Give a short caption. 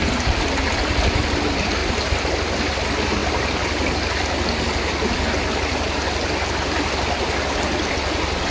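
Shallow, rocky stream running, a steady rush of water.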